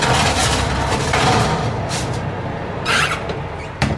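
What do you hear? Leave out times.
A foil-covered baking tray is slid onto a metal oven rack.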